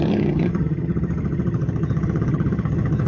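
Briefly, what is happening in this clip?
Royal Enfield Bullet's single-cylinder engine, heard from the saddle, running with a steady thumping beat.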